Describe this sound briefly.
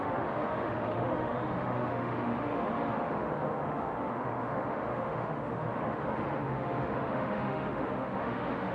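Steady city street noise: a continuous rumble of traffic.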